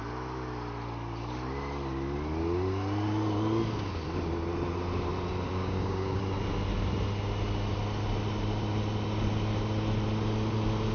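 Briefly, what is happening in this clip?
Kawasaki ZZR-1200's inline-four engine pulling away and accelerating.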